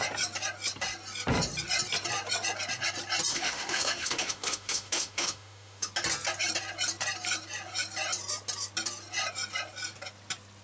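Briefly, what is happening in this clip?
Wire whisk beating a sauce in a metal wok.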